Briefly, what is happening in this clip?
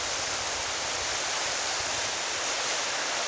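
Steady rushing of water pouring over a low concrete weir on a stream, a constant high hiss, with a few faint low bumps on the microphone.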